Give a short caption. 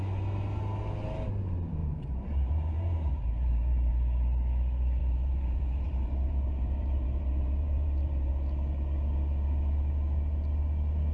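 Toyota 3B 3.4-litre four-cylinder turbo diesel running under load, heard from inside the cab.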